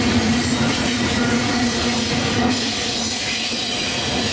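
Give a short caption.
Double-stack intermodal container train rolling past at speed.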